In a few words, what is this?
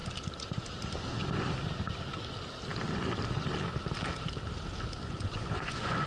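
fishing reel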